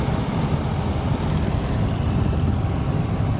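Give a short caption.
Helicopter in flight heard from inside the cabin: a loud, steady drone, heaviest in the low end.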